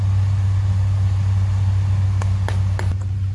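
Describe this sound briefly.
Cleaver chopping chicken feet on a round wooden chopping block.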